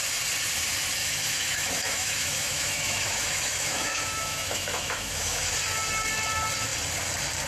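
Water poured into a hot steel karahi of browned onions and oil, hissing loudly as it hits, then settling into a steady sizzle. A wooden spatula stirs and scrapes against the pan a few times.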